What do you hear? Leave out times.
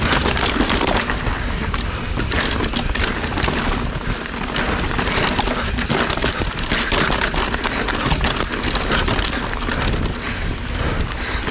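Mountain bike descending a rocky dirt trail at speed: a dense, continuous clatter of tyres over rocks and the bike rattling, over steady wind buffeting the microphone.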